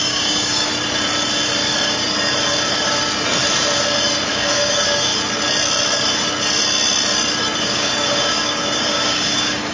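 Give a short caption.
Glass-working machinery.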